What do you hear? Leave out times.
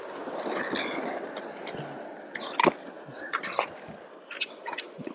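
Ice skates scraping on bare lake ice, with sharp clicks of ski-pole tips striking the ice.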